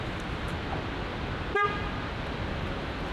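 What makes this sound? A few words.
ambient noise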